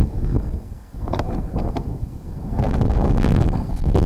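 Wind buffeting the microphone: a loud, gusty low rumble that dips briefly about a second in.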